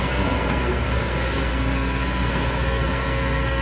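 Kobelco crawler excavator's diesel engine running steadily. A low, even hum runs throughout, and a higher steady tone joins about halfway through.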